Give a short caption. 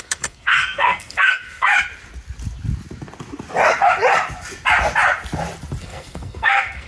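Dog barking repeatedly, short sharp barks coming in clusters of two or three. Four quick sharp clicks come just before the first barks.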